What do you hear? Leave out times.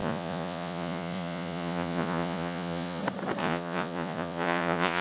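Large articulated tractor's turbo diesel engine working under load pulling a tillage implement: a steady engine drone, with wind gusting on the microphone.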